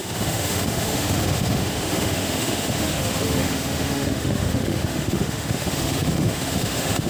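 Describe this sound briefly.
Motorcycle engine running steadily while riding along a muddy dirt road, a rough, continuous engine sound mixed with road and wind noise.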